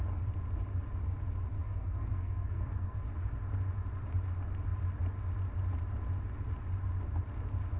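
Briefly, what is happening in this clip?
Steady low rumble of a car's engine and tyres, heard from inside the moving car's cabin.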